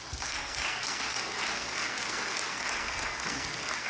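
Audience applauding, a steady round of clapping from a large seated crowd.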